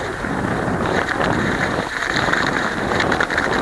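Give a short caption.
Bicycle tyres crunching over snow and slush, with wind buffeting the microphone.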